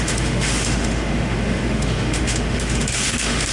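Light rustling and crinkling from a greeting card and its packaging being handled, strongest near the start and again near the end, over a steady low hum.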